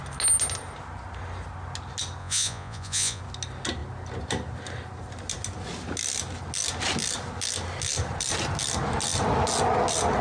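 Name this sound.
ratchet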